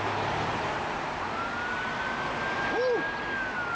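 Emergency vehicle siren wailing over road traffic noise. Its tone rises about one and a half seconds in, holds steady, then starts a slow fall near the end.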